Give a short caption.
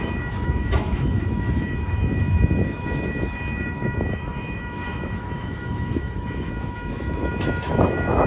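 Empty intermodal well cars of a long freight train rolling past over the rails: a steady low rumble of wheels on track with scattered clanks.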